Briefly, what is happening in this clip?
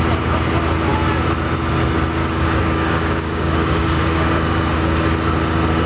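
Crane truck's engine running steadily at a constant speed, a low, even drone.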